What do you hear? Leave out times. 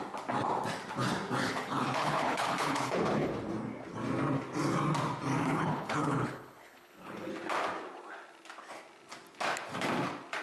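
Red merle Border Collie puppy barking and growling again and again as it plays, with its plastic bowl knocking and scraping on the tile floor.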